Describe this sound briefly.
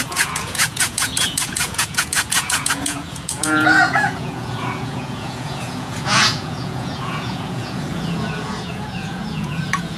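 Domestic chickens clucking.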